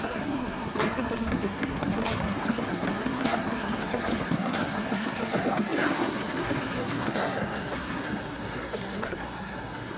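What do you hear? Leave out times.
River water trickling and lapping around a paddled inflatable kayak, with short splashes and drips from the paddle now and then.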